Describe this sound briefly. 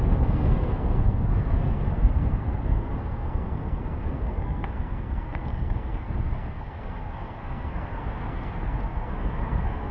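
Wind rushing over the microphone of a camera riding on a moving bicycle: a steady low buffeting.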